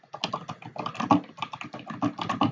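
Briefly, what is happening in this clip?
Typing on a computer keyboard: a fast, continuous run of keystrokes.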